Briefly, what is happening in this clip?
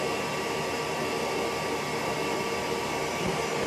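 1995 Femco WBMC 100R2 horizontal boring mill running: a steady motor whir with a few constant tones over a hiss.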